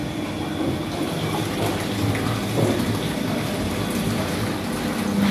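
Siemens front-loading washing machine running, with a steady rush of water flowing through it.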